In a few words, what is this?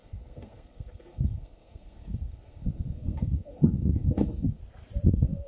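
outdoor ambience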